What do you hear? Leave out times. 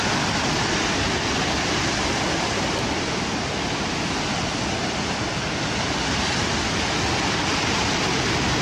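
Surf breaking and washing up a cobble beach.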